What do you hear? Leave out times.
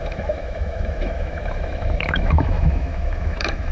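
Muffled low water rumble heard through an underwater camera housing.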